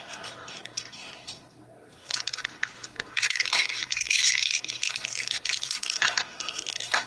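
Fingers cracking and picking apart the thin, brittle shell of a Hatchimals CollEGGtibles toy egg: a fast run of small crackles and crunches begins about two seconds in, with a couple of sharper snaps near the end.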